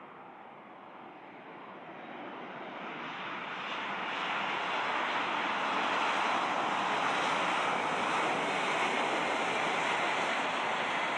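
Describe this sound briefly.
Airbus A320-232's twin IAE V2500 turbofan engines at takeoff power as the jet accelerates down the runway.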